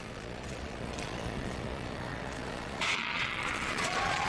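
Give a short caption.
A quiet indoor speed-skating hall.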